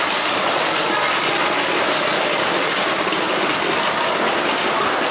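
Steady ambient noise of a shopping street: an even hiss with faint scattered clicks.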